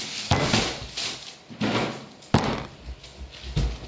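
A 2-litre plastic bottle with a little liquid in it, flipped and landing on a wooden table: two loud thuds, about half a second in and about two and a half seconds in, then a smaller knock near the end.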